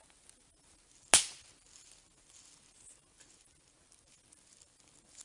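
Wood campfire crackling with faint scattered ticks, and one loud sharp pop about a second in.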